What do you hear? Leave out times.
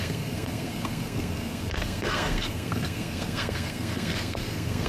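Camcorder handling noise inside a cramped wooden capsule mockup: scattered sharp clicks and knocks.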